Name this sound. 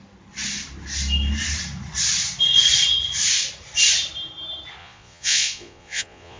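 rubbing noise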